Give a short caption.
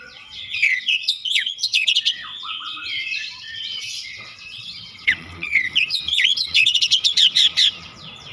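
Oriental magpie-robin (kacer) singing.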